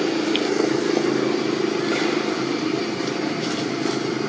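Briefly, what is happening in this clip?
Steady low background drone, unbroken and even in level.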